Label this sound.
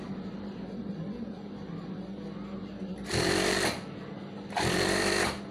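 sewing machine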